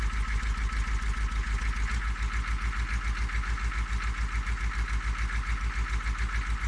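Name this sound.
diesel engine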